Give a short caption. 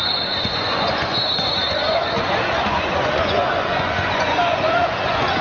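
A basketball being dribbled on a hardwood gym floor, among the voices of players and spectators, with several short high-pitched squeaks scattered through.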